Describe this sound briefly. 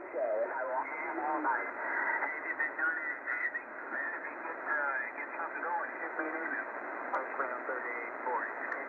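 Tecsun PL-880 shortwave receiver playing a lower-sideband voice transmission on 3840 kHz: thin, narrow-sounding voices over a hiss of static.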